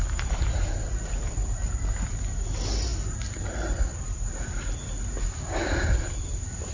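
A steady, high-pitched insect chorus, with a few faint rustling sounds about two and a half, three and a half and five and a half seconds in.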